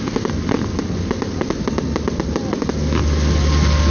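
Fireworks display: rapid runs of sharp cracks and pops for about three seconds, giving way to a steady hiss and low rumble.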